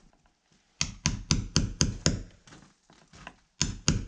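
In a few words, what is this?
hammer and chisel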